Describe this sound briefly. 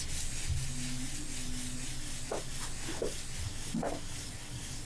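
A cloth eraser rubbing fluorescent marker off a glass lightboard: a continuous rubbing swish that swells and eases with each wiping stroke, with a few brief sharp squeaks or clicks.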